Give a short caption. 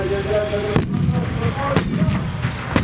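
Pyrotechnic charges going off around CVR(T) tracked armoured vehicles.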